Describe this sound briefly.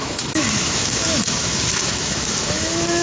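Campfire crackling.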